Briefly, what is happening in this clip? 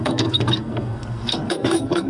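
Metal clinking and knocking as a coilover is worked up into a car's front wheel well and its top studs are fed into the strut tower, in several quick clusters of sharp clicks.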